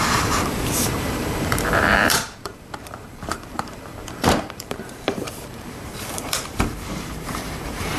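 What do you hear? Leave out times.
Polaroid SX-70 Sonar instant camera being opened and worked by hand.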